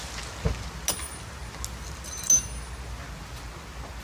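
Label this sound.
gunshot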